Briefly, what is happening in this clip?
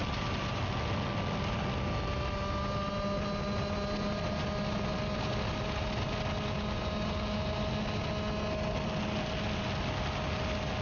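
125cc KZ shifter kart's two-stroke single-cylinder engine running flat out onboard, its pitch climbing slowly.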